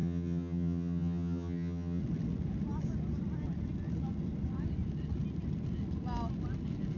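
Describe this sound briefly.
Boeing 737's turbofan engines at takeoff thrust, heard from inside the cabin: a loud, steady, low roar through the takeoff roll, liftoff and climb-out.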